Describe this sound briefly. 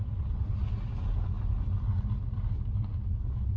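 A car driving.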